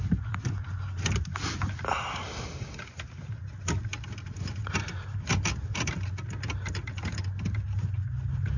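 Rustling and scattered sharp clicks of thin wires being worked by hand through a hole under a truck's dash. A steady low hum runs underneath.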